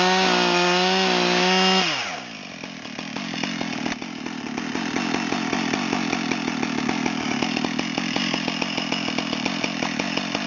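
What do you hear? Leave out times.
Husqvarna 570 70cc two-stroke chainsaw with a 28-inch bar cutting down through a stack of split logs.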